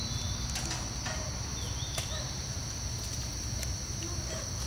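Steady high-pitched chorus of insects over a low background rumble, with a few faint clicks.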